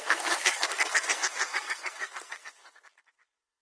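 A duck quack sample repeated in a rapid, even run of about seven quacks a second with no beat or bass beneath it, fading away over the first three seconds as the track's outro.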